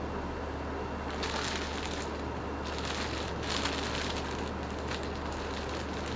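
Thin clear plastic garment bag crinkling and rustling in irregular bursts as it is handled and pulled open around a folded shirt, starting about a second in, over a steady low hum.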